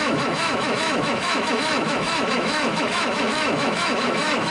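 Oliver 770 industrial tractor's diesel engine cranking over on the starter without firing. The sound rises and falls in a steady rhythm a few times a second, the 'old man laughing sound' that tells the owner it is not going to start.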